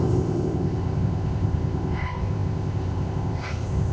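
Mercedes-Benz O405G articulated bus's diesel engine running under way, heard from inside the cabin as a steady drone with a hum that rises slightly in pitch. Two brief high-pitched chirps cut in, about two seconds in and again near the end.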